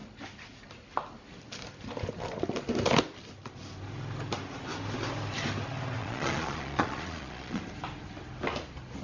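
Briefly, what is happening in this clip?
Cardboard cartons being opened: a blade slitting packing tape, with scraping, tape and plastic crinkling, and sharp clicks and knocks of the cardboard flaps.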